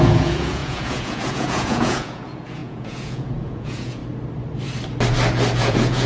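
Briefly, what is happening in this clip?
Sandpaper on a sanding block rubbing over a primed car body panel in back-and-forth strokes.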